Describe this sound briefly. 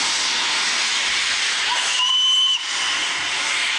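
LNER V2 steam locomotive 'Green Arrow' standing with steam escaping.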